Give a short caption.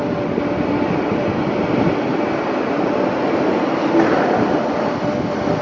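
Merseyrail Class 508 electric multiple unit pulling along the platform toward the listener, its running noise growing slowly louder, with a steady two-note hum from the traction equipment.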